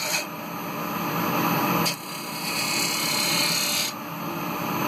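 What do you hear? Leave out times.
Wood lathe running with a steady hum while a gouge cuts the spinning ash bowl, a continuous rough scraping of steel on wood.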